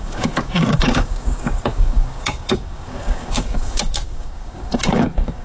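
Sharp metallic clicks and clanks, about ten at uneven intervals, from channel-lock pliers working a hose clamp onto a coolant reservoir hose.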